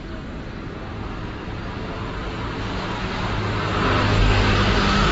Sec., Longhua St., Zhongli Dist., Taoyuan City - At the traditional market entrance
At the traditional market entrance, Traffic sound, Binaural recordings, Sony PCM D100+ Soundman OKM II
Taoyuan City, Taiwan, 29 November 2017, 08:51